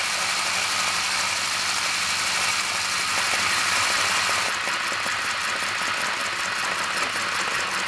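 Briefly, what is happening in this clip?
Aster BR 52 live-steam model locomotive's cylinders and running gear turning fast on compressed air, the wheels spinning free on a stand: a rapid, even rattle and hiss of exhausting air and moving rods, with a couple of brief knocks. The drive is being run in on air.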